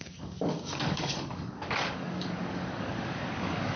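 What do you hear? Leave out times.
A glazed terrace window being unlatched and opened.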